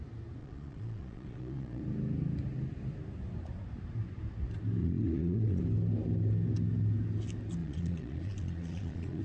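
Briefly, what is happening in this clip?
A motor vehicle passing.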